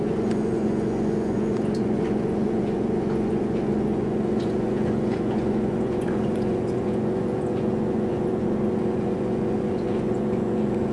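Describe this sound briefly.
Homemade tornado vortex machine running: a steady hum with several held tones, over a watery burble from its ultrasonic mist maker in water.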